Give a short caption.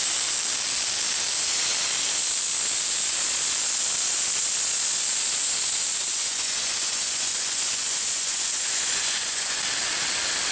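Peppercorn A1 Pacific steam locomotive 60163 Tornado standing with steam hissing out around its front in one loud, unbroken hiss.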